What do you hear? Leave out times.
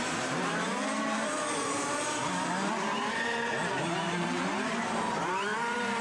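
Several radio-controlled model race cars lapping together, their small engines revving up and easing off continually, a dense buzzing of many overlapping rising and falling pitches.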